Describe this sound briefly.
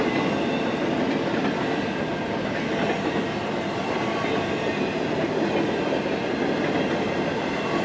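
Double-stack intermodal container well cars of a long freight train rolling steadily past close by, their steel wheels rumbling and clattering on the rails.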